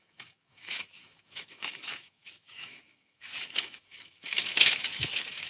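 Footsteps on a dirt path with dry twigs, stalks and grass rustling and crackling against the body as someone pushes through brush; a short irregular scuff every half second or so, then a denser, louder spell of crackling brush for about a second and a half starting about four and a half seconds in.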